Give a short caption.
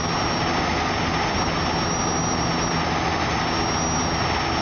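Steady drone of a light single-engine propeller aircraft's piston engine and propeller in formation cruise, with heavy wind rush on the tail-mounted camera and a thin, steady high whistle that wavers slightly in pitch.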